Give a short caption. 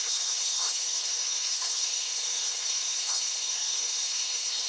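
Milling machine with an end mill cutting brass.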